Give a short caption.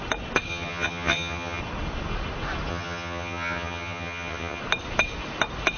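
A pebble struck against the steel of an axe head to throw sparks onto char cloth: sharp metallic clinks with a short ring.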